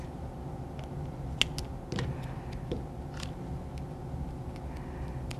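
Electrical tape being handled and wrapped around soldered wire splices: a few short, faint clicks and crackles over a steady low hum.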